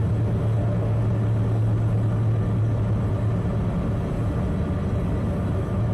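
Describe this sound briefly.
Steady machinery drone aboard the icebreaker Polar Star, with a low, even hum.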